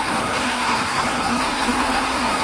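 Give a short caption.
Small single-cylinder gas engine on a DIY tow-rope rig running steadily through a new muffler, fairly quiet at mid RPM, with its drive chain to the tire wheels audible alongside.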